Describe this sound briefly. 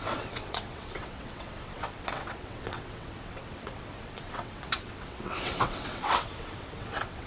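Scattered light clicks and taps of parts being handled and fitted in a car's engine bay by gloved hands.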